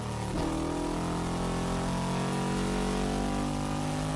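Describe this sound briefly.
Race car engine heard from inside the car, lapping a short oval.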